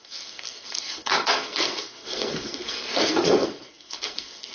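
Plastic packaging crinkling and rustling as small parts are unpacked by hand, with two louder rustles, one just over a second in and one after about three seconds.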